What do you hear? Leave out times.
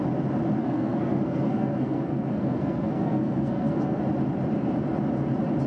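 Steady cabin noise inside a Boeing 737-800 in flight: the low, even roar of its CFM56 turbofan engines and the air rushing past the fuselage, heard from a seat over the wing.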